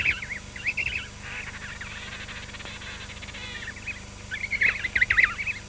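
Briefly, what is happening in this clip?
Newly hatched emperor penguin chick peeping.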